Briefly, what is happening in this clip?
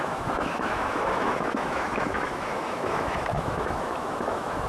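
Footsteps of a person walking on stone steps and a paved path: irregular light taps and scuffs.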